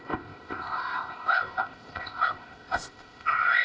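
High-pitched wailing cries of grief: a string of short cries that rise and fall, then a longer wail near the end.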